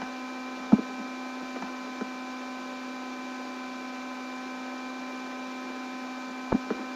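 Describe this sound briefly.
A faint, steady hum made of several fixed tones, broken by scattered sharp clicks, some in quick pairs, that are the loudest sounds.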